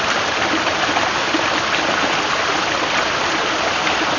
Fermignano PU, Italia - Torrente
Ho usato uno Zoom H2n con il filtro antivento nuovo di pacca.